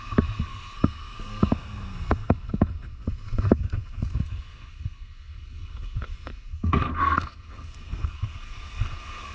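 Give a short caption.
An off-road 4x4's engine running as it drives over rough, boggy ground.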